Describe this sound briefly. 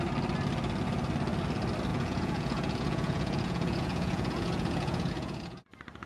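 Single-engine river trawler's engine running at a rapid, even chugging beat as the boat is under way.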